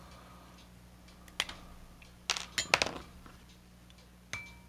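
A few light clicks and taps of small metal hobby tools, tweezers and a hobby knife, being handled and set down on a cutting mat: one tap about one and a half seconds in, a quick cluster of clicks around the middle, and a last tap near the end with a short metallic ring.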